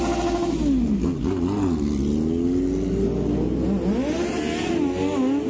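A group of superbikes, a Suzuki Hayabusa and Kawasakis among them, revving and pulling away from a standstill. Several engine notes climb and drop again and again as the bikes accelerate and change gear.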